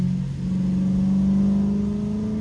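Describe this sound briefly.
Dodge Challenger R/T's 5.7-litre Hemi V8 heard from inside the cabin, pulling the car up from about 24 to 37 mph.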